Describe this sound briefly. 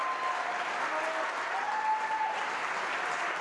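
Audience applauding steadily, with voices calling out cheers over the clapping.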